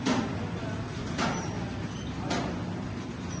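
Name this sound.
bag making machine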